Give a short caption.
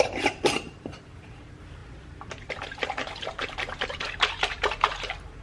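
Dishes and cutlery clinking and clattering in two bouts.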